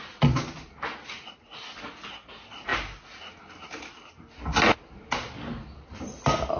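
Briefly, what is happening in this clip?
Kitchen knife scraping as a mango is peeled by hand, among scattered knocks and clicks.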